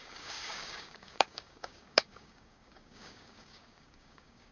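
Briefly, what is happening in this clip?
Sharp plastic clicks and snaps from handling a Klarus CL2 folding camp light: its light panels being swung out and its button pressed.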